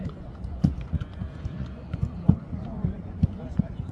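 Footballs being kicked and bounced on a grass pitch: a string of short, irregular thuds, a few of them sharp and loud, over the murmur of players' voices.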